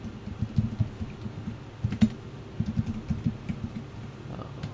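Typing on a computer keyboard: irregular runs of key presses with short pauses between them.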